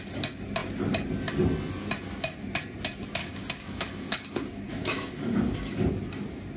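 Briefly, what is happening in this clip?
Hammer strikes as wooden handles are driven onto the tangs of steel trowel blades.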